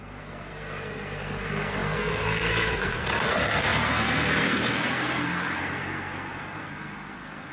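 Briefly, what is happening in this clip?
A road vehicle driving past.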